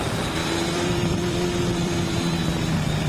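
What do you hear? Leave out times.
Small motorcycle engine running under way, its pitch rising and falling with the throttle, over a steady rush of wind and road noise.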